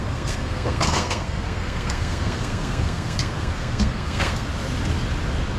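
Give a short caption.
A knife cutting pineapple on a cutting board, giving irregular sharp taps and clicks, over a steady low rumble of background noise.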